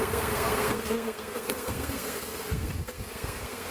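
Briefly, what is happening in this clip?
Close swarm of honeybees buzzing steadily as they are driven out of an opened hive box with smoke.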